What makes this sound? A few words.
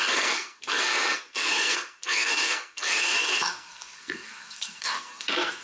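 food chopper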